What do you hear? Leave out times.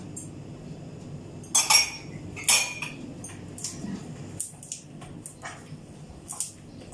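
Pizza dough being kneaded by hand in a stainless steel bowl, the bowl knocking and clinking as it is worked.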